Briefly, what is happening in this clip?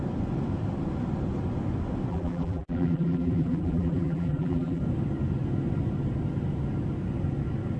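Cabin noise of a Boeing 767-400 heard from a window seat over the wing through approach and landing rollout.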